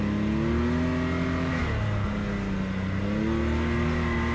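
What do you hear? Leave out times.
Can-Am Maverick X3 side-by-side's turbocharged three-cylinder engine, heard from the driver's seat, pulling along a dirt trail.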